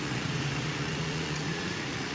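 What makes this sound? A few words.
ambient noise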